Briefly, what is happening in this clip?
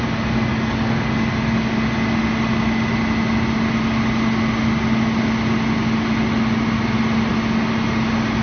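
Fire engine's diesel engine running steadily at the scene: a constant low hum with a faint high whine above it.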